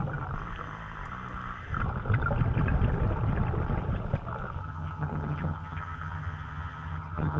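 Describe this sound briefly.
Scuba diver's regulator breathing underwater.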